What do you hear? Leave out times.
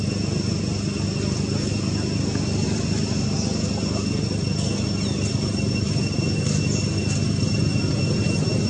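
Steady outdoor background: a continuous low hum like a running engine, with two steady high-pitched whines above it and what sounds like voices talking.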